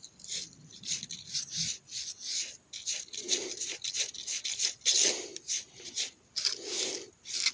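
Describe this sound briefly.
Handling noise from a phone microphone rubbing and scraping against skin and a cotton shirt collar: a dense run of scratchy rustles.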